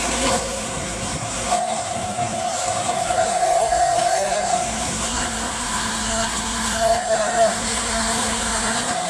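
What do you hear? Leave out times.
Bobcat S70 skid-steer loader's small three-cylinder diesel running and revving as it drives and lifts a bucket of dirt, with a hydraulic whine that rises and falls as the lift arms and bucket are worked.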